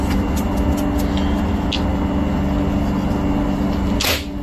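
Light clicks and plastic handling as the air filter is unclipped and lifted off a Stihl 034 AV chainsaw, over a steady hum, with one short, sharp knock a little after four seconds in.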